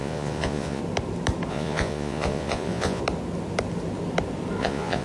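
Stylus tip tapping and clicking on a tablet's glass screen during handwriting: sharp, irregular clicks, two or three a second.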